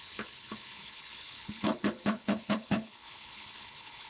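Hot tap water running steadily into a stainless steel kitchen sink and down the drain, flushing it after dish soap. About two seconds in, a quick run of about six knocks sounds over the water.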